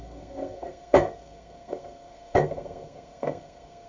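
Plastic wrestling action figures being handled and set down in a toy wrestling ring: faint fumbling with three sharp clicks, the loudest a little over a second in.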